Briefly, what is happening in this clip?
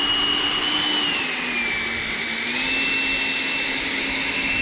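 The 90 mm electric ducted fan of a radio-controlled F-18 jet, powered by a 12S battery, whines steadily at high throttle.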